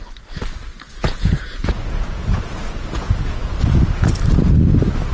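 Hiker's footsteps on a dirt forest trail: a run of dull thuds at walking pace, with some low rumble from handling or wind on the microphone.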